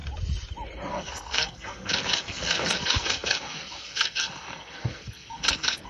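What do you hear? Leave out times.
Lioness growling low while gripping a freshly caught impala.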